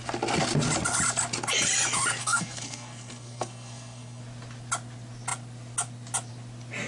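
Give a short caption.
Hamsters scuffling in their cage.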